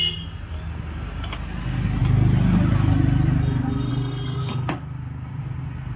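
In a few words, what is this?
hammer drill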